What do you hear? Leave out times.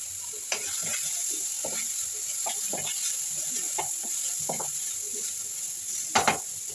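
Onions and tomatoes sizzling in hot oil in a kadai while a spatula stirs and scrapes against the pan in short irregular strokes.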